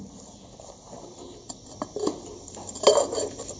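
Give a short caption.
Metallic clinks and clatter as the bolt of a cartridge oil filter housing is loosened and the steel canister is worked off the engine.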